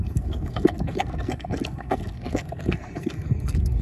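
A basset hound's wet mouth after drinking from a water bowl: a quick, irregular run of small smacks, clicks and drips as water and drool drip from his jowls, over a low rumble.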